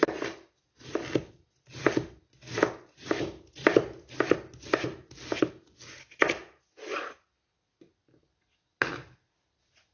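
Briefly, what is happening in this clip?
Kitchen knife chopping a peeled beetroot on a wooden cutting board: quick runs of blade strikes against the board, broken by short pauses.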